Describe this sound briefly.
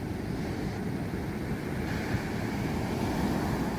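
Ocean surf breaking and foam washing up the sand, a steady rushing that swells and eases with the waves, with wind buffeting the microphone.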